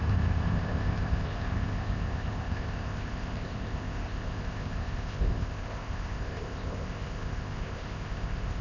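Steady low hum of a running vehicle engine, with a single knock about five and a half seconds in.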